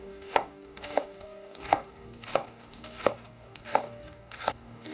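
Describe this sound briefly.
Kitchen knife chopping green onions into rounds on a wooden cutting board.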